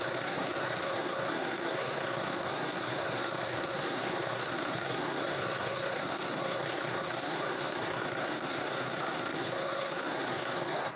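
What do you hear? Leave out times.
Sewing machine running steadily as it stitches a freehand (free-motion) embroidery design into hoop-stretched fabric.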